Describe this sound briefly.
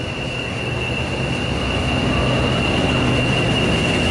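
Class 40 diesel-electric locomotive D213 running slowly past at close range.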